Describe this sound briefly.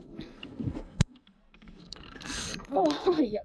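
Busy close-up handling noise while a fishing rod and spinning reel are worked on an aluminium boat: irregular knocks, clicks and rubbing, with muffled voices and wind in between.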